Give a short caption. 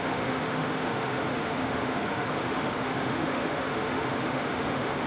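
A 2010 Toyota Camry's 2GR-FE 3.5-litre V6, with 161,500 miles on it, idling steadily as it warms up after a cold start, under an even hiss.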